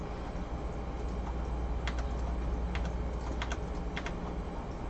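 Several scattered computer keyboard key presses, sharp separate clicks in the second half, over a steady low hum.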